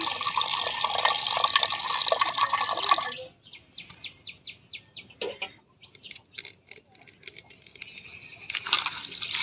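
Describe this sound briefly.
Red lentils being rubbed and swished by hand in water in a steel bowl.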